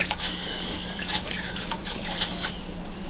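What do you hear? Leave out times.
A paintbrush being swished and rinsed in a container of liquid to clean off acrylic paint, with irregular small splashes and clicks over a steady low hum.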